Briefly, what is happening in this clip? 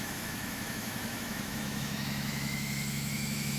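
Heavy truck's diesel engine running under way, heard inside the cab.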